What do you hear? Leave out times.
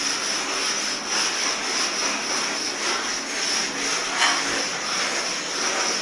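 Steady rubbing sound across a surface.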